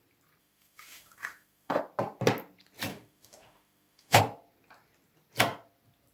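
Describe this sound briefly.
Clear glitter slime being kneaded and pressed by hand, giving irregular sticky squelches and sharp pops, some in quick clusters.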